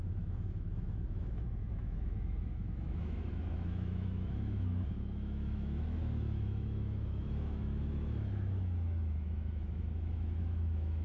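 Honda Talon X side-by-side's parallel-twin engine running at low revs, heard from the cab, as the machine crawls over a rough off-camber trail. The engine note rises and falls a little with the throttle.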